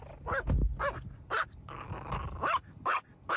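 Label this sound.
dog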